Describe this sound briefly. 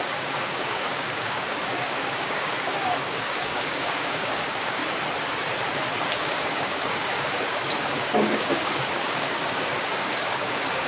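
Heavy rain falling steadily on a flooded yard and its standing water.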